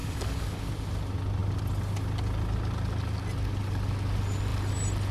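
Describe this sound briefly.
Low, steady rumble of a car engine running, heard from inside the car.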